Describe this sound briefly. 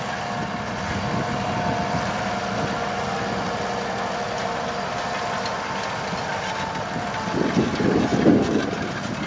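Fendt 720 Vario tractor's engine running under load, its pitch drifting up and down. Three louder rushing swells come through.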